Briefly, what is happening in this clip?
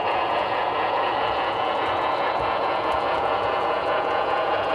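HO-scale Union Pacific Big Boy 4-8-8-4 model steam locomotive's sound decoder chuffing through its small onboard speaker.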